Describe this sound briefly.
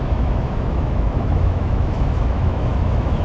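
Steady low rumble of outdoor city ambience.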